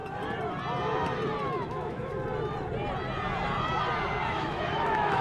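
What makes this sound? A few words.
crowd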